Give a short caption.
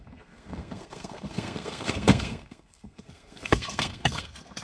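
Hands handling a large nylon outboard bag on an inflatable boat: rustling and dragging fabric with irregular knocks and thunks.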